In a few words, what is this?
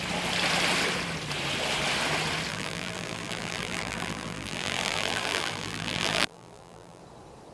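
engine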